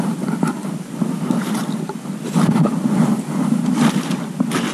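Two sharp knocks against an aluminium jon boat, a fraction of a second apart, about halfway through, over a steady low rumble.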